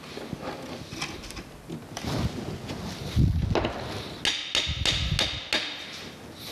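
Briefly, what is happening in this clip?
A small hammer tapping at the pinned clevis joint of a steel valve rod, driving and setting a cotter pin.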